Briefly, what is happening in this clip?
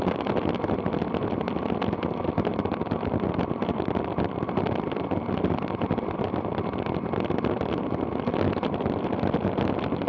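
Wind rushing over a bike-mounted camera's microphone during a fast road-bike descent.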